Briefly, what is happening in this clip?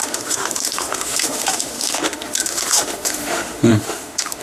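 Close-up chewing and biting of boiled rain frogs eaten whole, with many small, sharp, irregular crunches of the little bones.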